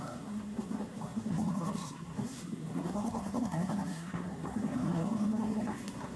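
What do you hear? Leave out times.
Quick shading strokes of a drawing tool scratching on paper, over a steady low hum.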